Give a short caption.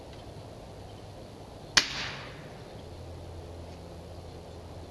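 One shot from a Ruger Airhawk Elite .177 break-barrel spring-piston air rifle.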